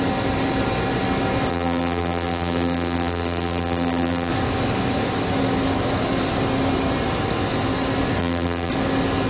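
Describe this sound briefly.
Steady, loud hum and hiss of powered industrial machinery and ventilation, with a low pulsing drone underneath.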